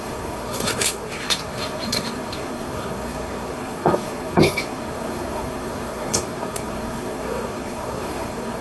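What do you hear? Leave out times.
A sake bottle and a small ceramic cup handled on a wooden counter as sake is poured.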